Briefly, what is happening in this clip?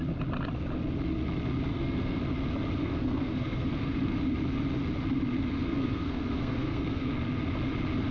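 Vehicle engine running steadily at cruising speed, with wind and road noise, picked up by a camera mounted on the moving vehicle.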